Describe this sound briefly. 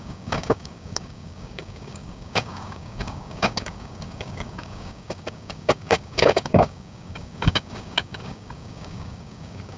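Scattered light clicks and taps of a spoon scraping and knocking against a glass baking dish as mascarpone cream is spread and biscuits are laid in.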